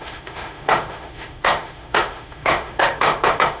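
Chalk writing on a blackboard: a string of short, sharp taps and scratches as letters are written, a few widely spaced at first, then quicker strokes in the second half.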